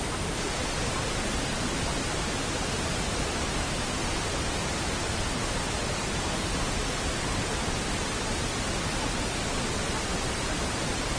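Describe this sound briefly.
Steady pink noise, an even hiss with no changes. It is the masking track of a subliminal recording, with spoken affirmations buried beneath it and not heard as words.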